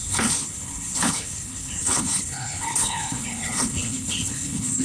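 Kitchen knife striking a cutting board five times, a little under a second apart, slicing tomatoes by hand.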